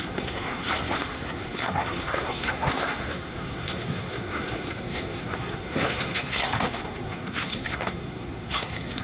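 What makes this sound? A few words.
water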